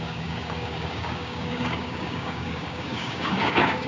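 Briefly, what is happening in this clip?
XCMG XE215C excavator's diesel engine running steadily as the machine works.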